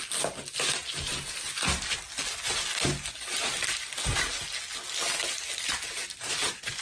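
Clear plastic wrapping crinkling and tearing as it is pulled off a book by hand, in irregular crackles with a few sharper snaps.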